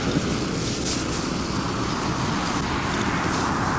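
Steady highway traffic noise, an even roar with no single event standing out.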